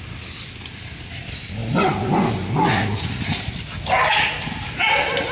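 Labrador barking at another dog through a fence: a run of barks starting about one and a half seconds in, loudest toward the end.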